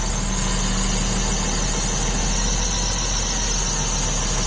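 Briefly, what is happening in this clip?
Caterpillar D6T dozer's diesel engine idling steadily, with a high-pitched whine over it that slowly falls in pitch.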